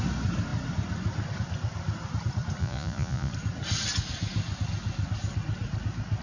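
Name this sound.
motorcycle engine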